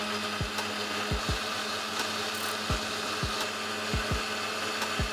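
Electric mixer-grinder with a stainless-steel jar running steadily at speed, blending a liquid smoothie of fruit and soya milk: an even motor whirr with a steady hum.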